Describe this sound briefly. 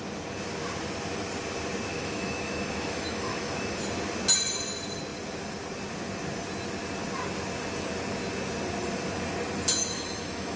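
Blown-film extrusion line for LDPE shrink film running with a steady mechanical hum. Four sharp clicks stand out at irregular intervals.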